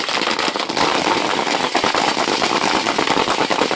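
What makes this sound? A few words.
milling media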